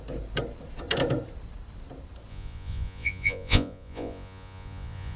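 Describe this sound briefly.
Cam-action log clamps on a Woodland Mills HM126 sawmill being set against the log: metal clicks and scraping.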